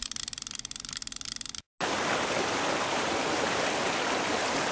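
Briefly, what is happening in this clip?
Steady rushing noise like running water.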